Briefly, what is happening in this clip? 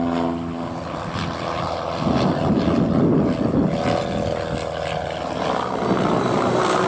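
Aircraft passing overhead one after another.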